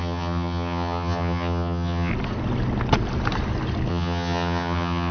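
Steady outdoor rush of wind and moving river water with a low, steady hum underneath and a few faint clicks.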